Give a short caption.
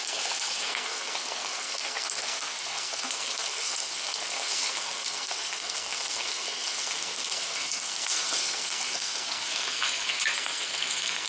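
Pattani paruppu masala vadas (split-pea fritters) deep-frying in hot oil in a metal kadai.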